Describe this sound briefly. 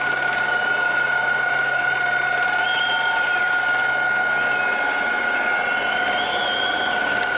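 A steady, unchanging high-pitched tone sounds throughout.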